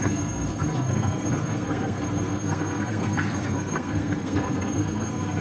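A steady low kitchen hum and rumble, with light scattered clicks and taps as a capsicum is cut and deseeded by hand.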